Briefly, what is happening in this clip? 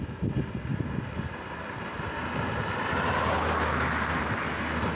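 Cars passing close by on an asphalt road one after another.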